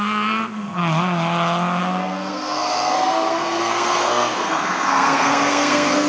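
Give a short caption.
Rally car engines, Renault Clios among them, at high revs, the note climbing and dropping back at each gear change.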